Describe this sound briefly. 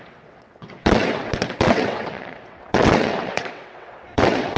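A consumer fireworks battery firing shot after shot.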